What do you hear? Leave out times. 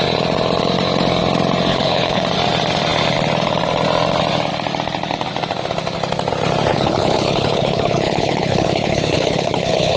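Two-stroke chainsaw ripping a coconut palm trunk lengthwise, running steadily under load.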